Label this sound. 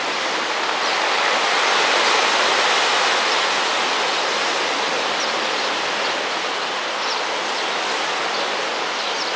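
ocean waves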